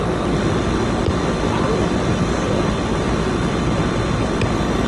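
A volleyball being struck by hand in an outdoor game: one sharp smack about a second in and a lighter one near the end, over a steady rushing noise.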